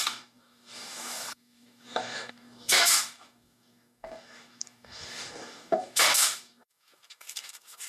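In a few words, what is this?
table saw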